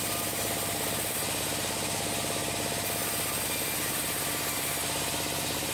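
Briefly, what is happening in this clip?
Sawmill bandsaw running steadily and sawing sengon (albizia) logs.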